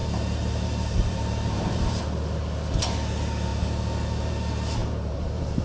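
Steady low drone of a ship's machinery, with three brief swishes about one and a half, two and a half and four and a half seconds in.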